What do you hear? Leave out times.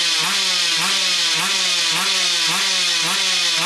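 Drag-racing motorcycle engine on a stand being revved again and again.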